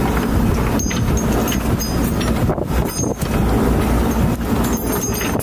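Mark VI patrol boat running fast under way: a steady low rumble of its twin diesels and waterjets mixed with the rush of wake water and air.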